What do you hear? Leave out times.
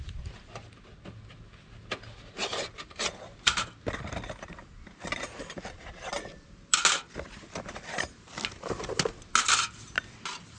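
Thin steel panels of a flat-pack folding twig stove clinking and scraping against each other as they are unfolded and fitted together, in quick irregular clicks.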